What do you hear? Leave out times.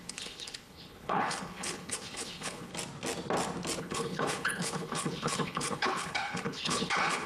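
Hand socket ratchet clicking as bolts are turned.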